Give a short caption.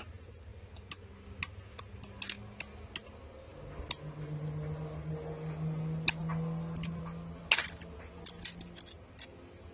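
Snap-fit clips of a Dell laptop's plastic screen bezel clicking loose one after another as a pry tool works around the edge: many short, sharp clicks at irregular intervals.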